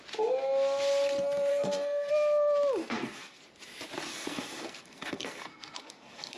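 A dog howls once, a single long steady note of about two and a half seconds that drops off at the end. Afterwards comes light rustling and tapping of cardboard and plastic wrap being handled.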